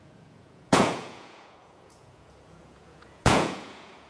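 Two gunshots at the firing range, about two and a half seconds apart, each sharp crack dying away in a short echo.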